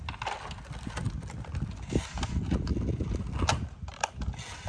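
Toy RC car's small electric motor and plastic gearbox whirring and rattling in stop-start bursts as its wheels spin in loose sand, the car stuck and barely moving.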